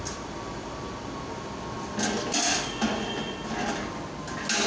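Metal clacks from the manual coin mechanism at the top of a napkin vending machine as a coin is put in and the mechanism is worked: two loud clacks about two seconds apart with lighter clicks between them, over a steady background hum.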